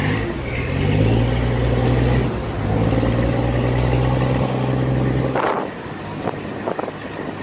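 Tour boat's engine running under way. Its pitch climbs about half a second in, holds steady, then the engine sound falls away about five and a half seconds in.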